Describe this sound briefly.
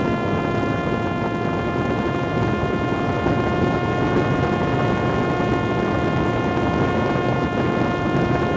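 Parrot Disco fixed-wing drone's electric pusher motor and propeller running at a steady part throttle, giving a constant high whine over a noisy hiss.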